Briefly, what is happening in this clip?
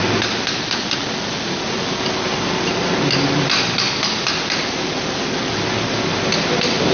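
Sharp metallic clinks of a hand tool working the steel nuts on an exhaust valve's spindle-guide flange, in three quick runs.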